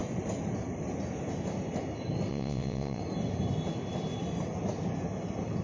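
Passenger train coaches rolling past on the track: a steady rumble of steel wheels on rail. A faint, high wheel squeal comes in for a second or two midway through.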